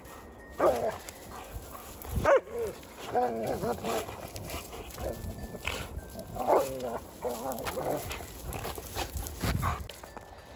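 Two German Shepherds play-fighting, barking and vocalizing in about six short bursts, the loudest about two and a half seconds in.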